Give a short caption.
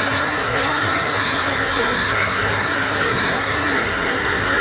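Car driving at highway speed: steady tyre and road rush with a low engine hum and a faint high-pitched tone that comes and goes.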